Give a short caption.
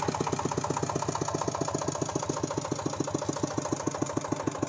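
Single-cylinder RV145 diesel engine of a two-wheel tractor chugging with a rapid, even beat.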